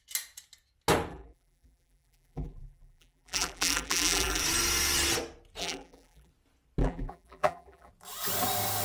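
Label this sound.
cordless drill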